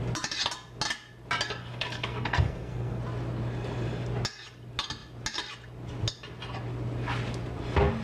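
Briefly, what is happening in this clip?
Metal spoon clinking and scraping against a stainless steel mixing bowl as cooked noodles are stirred in, in irregular short knocks, over a steady low hum.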